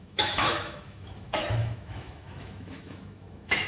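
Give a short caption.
Steel kitchen containers and utensils being handled: about six separate sharp knocks and clinks spread out.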